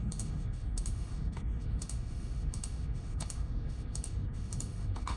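Computer mouse clicking about a dozen times at an uneven pace, roughly two clicks a second, over a faint low steady hum.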